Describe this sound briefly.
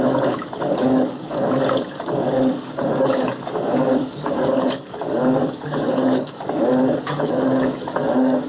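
Electrolux Turbo Limpeza LM08 top-loading washing machine agitating a load in water. The agitator swishes back and forth in a steady rhythm, each stroke a surge of sloshing water over the motor's hum.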